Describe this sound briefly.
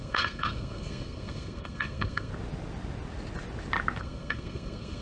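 GM LS7 hydraulic roller lifters and their plastic lifter tray clicking and tapping as they are handled and fitted together, going into the lifter bores of an aluminium LS engine block. Scattered light clicks in small clusters.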